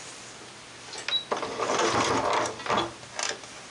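A sewing machine with a walking foot stitching in short, irregular stop-start bursts mixed with clicks, from about a second in until past three seconds, as when backstitching at the start of a topstitched seam.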